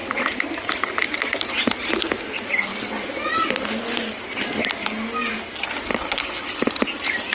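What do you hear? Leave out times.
An Alexandrine parakeet's beak clicks and taps irregularly as it bites and picks at a wooden log.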